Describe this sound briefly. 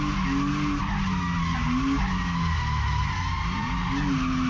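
BMW E36's M52B28 2.8-litre straight-six revving hard as the car drifts, its note climbing and dropping many times over, heard from inside the cabin. Tyres squeal throughout under the slide.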